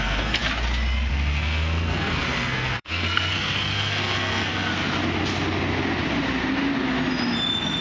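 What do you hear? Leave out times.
Peterbilt garbage trucks with Amrep automated side-loader bodies running, their engines humming steadily while the hydraulic arms lift residential carts and dump them into the hopper, with a few sharp knocks and clatter as the carts are shaken out.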